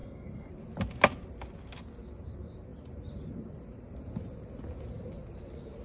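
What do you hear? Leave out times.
Outdoor ambience with faint insects chirping in an even, repeating series of high ticks, typical of crickets on an autumn field path.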